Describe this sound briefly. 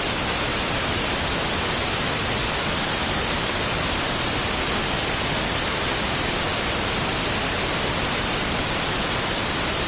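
Television static.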